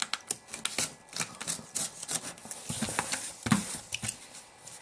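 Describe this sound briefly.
A cardboard shipping box handled and opened: a utility knife slitting the packing tape in several long rasps, among scrapes and knocks of the cardboard.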